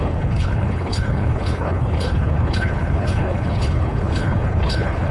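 Lift bridge warning bells ringing steadily, about two strikes a second, with a locomotive-style bell tone, over a low steady hum.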